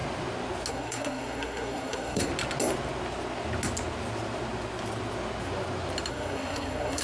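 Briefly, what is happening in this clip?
Scattered sharp clicks and light knocks of a small metal model-engine crankcase being handled and turned over in the hands.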